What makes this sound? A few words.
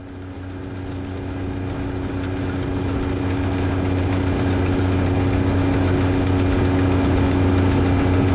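lawn mower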